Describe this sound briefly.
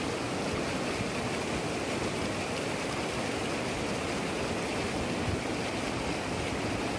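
Swollen, muddy river in flood rushing over and around boulders.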